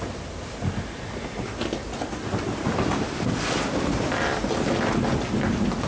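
Handling noise from an inflatable vinyl pool toy and fur costumes: rustling with scattered light clicks and knocks, a little busier in the second half.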